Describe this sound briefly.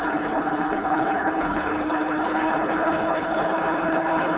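Motorcycle engine running steadily at a constant cruising speed, an even drone with road and wind noise, heard from a handlebar-mounted camera.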